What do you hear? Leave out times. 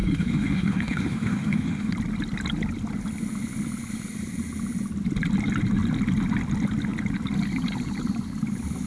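A scuba diver's regular breathing through a regulator, heard underwater.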